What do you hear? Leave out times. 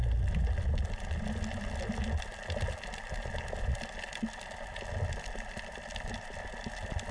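Water moving and gurgling against an underwater camera as a diver swims.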